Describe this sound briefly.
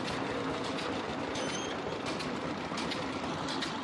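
International Harvester Famous 6 hp throttle-governed stationary engine running steadily.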